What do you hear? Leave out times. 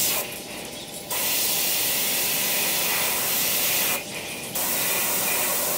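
Gravity-feed airbrush spraying paint: a steady hiss of air that stops and starts in short bursts as the trigger is pressed and released.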